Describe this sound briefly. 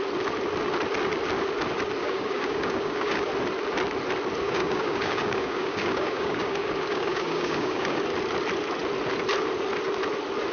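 Road bicycle riding along asphalt: steady wind rush and tyre noise, with a constant hum.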